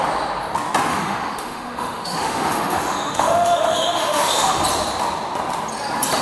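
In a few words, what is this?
handball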